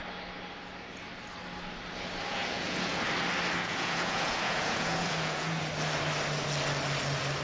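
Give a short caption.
Grumman E-2C Hawkeye's twin turboprop engines running at high power as it takes off and flies past: a steady propeller drone over a loud rushing noise.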